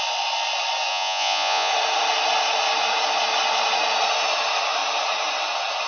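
Heat gun running: a steady rush of blown air with a thin fan whine, shrinking heat-shrink tubing over soldered wire joints. The rush starts to ease off near the end.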